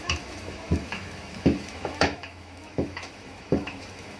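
Irregular knocks and thumps, about nine of them, the last one loudest, as porotta dough is rolled out with a wooden rolling pin and worked by hand on an oilcloth-covered table.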